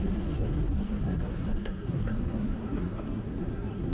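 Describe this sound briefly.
Wind rushing over the camera microphone in flight under a tandem paraglider: a low, gusty buffeting that swells and eases.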